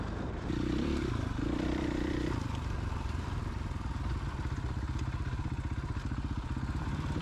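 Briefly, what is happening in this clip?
Dirt bike engine running steadily under the rider, its pitch rising and falling as the throttle is worked.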